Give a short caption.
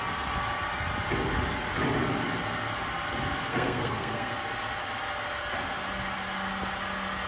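Powered wood saw running with a steady whir.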